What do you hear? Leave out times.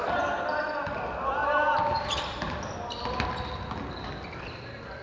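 Basketball bouncing on an indoor court amid players' voices calling out, in a large reverberant sports hall.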